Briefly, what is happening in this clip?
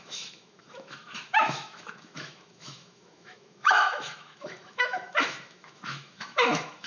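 Welsh corgi puppy giving short, high yips and play barks in bursts while play-fighting with a ferret.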